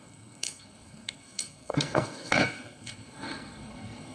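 Sharp clicks and taps of a lipstick and its packaging being handled and opened by hand, about half a dozen small knocks in the first three seconds, the loudest about two and a half seconds in, followed by a soft rustle.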